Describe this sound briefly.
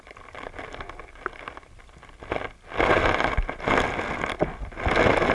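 Creek water heard through a submerged camera: irregular crackling and rustling with sharp clicks.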